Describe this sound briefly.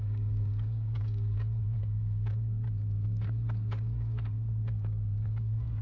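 Caterpillar 305 mini excavator's diesel engine running steadily under load as it rakes brush, a constant low drone, with frequent sharp clicks and snaps of sticks and brush being dragged by the rake.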